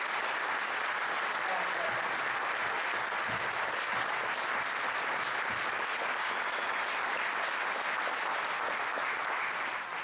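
Audience applauding in a long, steady round of clapping.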